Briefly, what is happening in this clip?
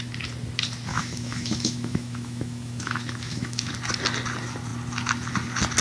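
Guinea pig chewing and crunching food close up.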